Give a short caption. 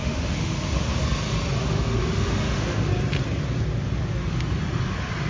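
Steady low rumble of road traffic, motorbikes among it, with faint voices in the background.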